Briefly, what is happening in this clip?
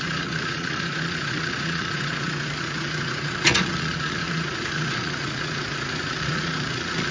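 Land Rover Defender 110's engine running steadily at low revs as the vehicle crawls slowly over rough ground, with a few sharp knocks now and then.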